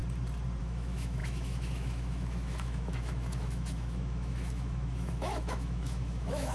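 A steady low hum throughout, with a few light clicks and rustles as a nylon sling bag is handled.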